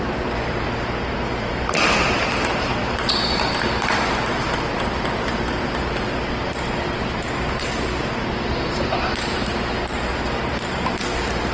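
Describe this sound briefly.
Table tennis ball clicking back and forth off paddles and table in a steady warm-up rally.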